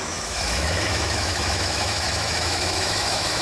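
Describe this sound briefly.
Marine inboard V8 with a Holley 4160 four-barrel carburetor running steadily at idle, warmed up with its choke fully open.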